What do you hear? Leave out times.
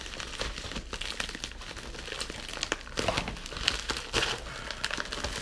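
Thin plastic bubble-wrap mailer crinkling and crackling as it is pulled open and torn away from a can, in a busy run of irregular crinkles.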